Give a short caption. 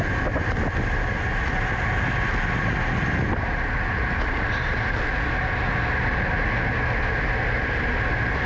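Wind rushing over the camera microphone of a rider racing a bicycle at speed, loud and continuous.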